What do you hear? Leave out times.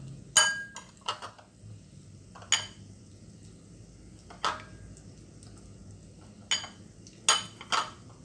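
Irregular sharp clinks and clicks of a knife, a ceramic plate and bowls being handled, some with a short ring.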